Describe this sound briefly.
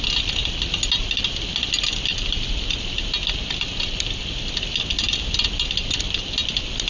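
Rain pattering on the creek surface and around the trail camera.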